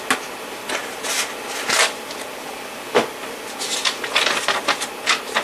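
Handling noise: scattered clicks and brief rustles of small objects being moved about. The sharpest click comes about one and a half seconds in, and a quick run of clicks fills the last two seconds.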